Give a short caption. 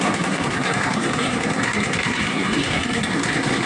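Bench-mounted scroll saw running steadily, its blade going up and down through a drilled hole as it cuts a round hole in a board, with a fast, even chatter.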